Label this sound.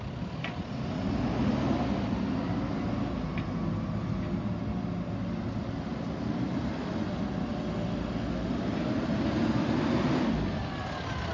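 skiploader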